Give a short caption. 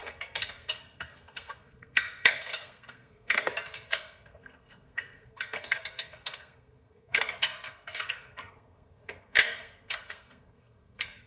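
Hand ratchet clicking in short runs, with light metallic taps, as a bolt is turned on an air-cooled VW engine's sheet-metal tinware.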